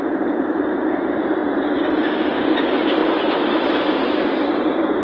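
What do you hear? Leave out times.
Steady road and engine noise of a car cruising at expressway speed, heard from inside the cabin.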